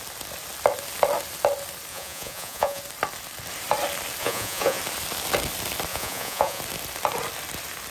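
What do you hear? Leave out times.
Chinese kale and garlic sizzling in a hot oiled frying pan, with a steady hiss, while a metal spatula tosses the greens and knocks and scrapes against the pan in quick, irregular clicks.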